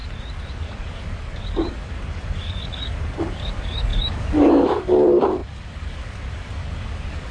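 Steady rush of creek water with small high bird chirps. About four and a half seconds in, two short, louder animal calls come close together.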